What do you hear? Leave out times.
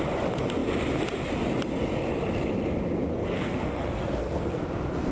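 Boeing 747 jet airliner passing overhead, its four jet engines giving a steady, loud rushing noise.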